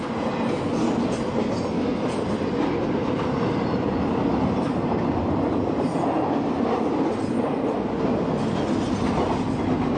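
Double-stack container freight train's well cars rolling past close by: a steady, loud noise of steel wheels running on the rails, with light clicks now and then.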